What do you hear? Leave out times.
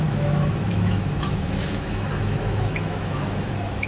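Eating from a plastic bowl with a metal spoon: a few light clicks of the spoon against the bowl and mouth sounds, over a steady low hum.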